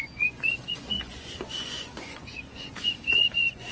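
A person whistling a tune: a quick run of short notes climbing in pitch, one longer held note, then another run of short notes.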